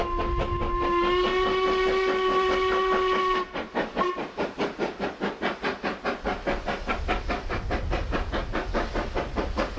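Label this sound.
steam locomotive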